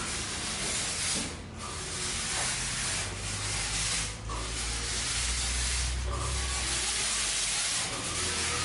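Fogging machine hissing as it sprays disinfectant fog, with a low steady hum underneath. The hiss breaks off briefly three times and is loudest near the end.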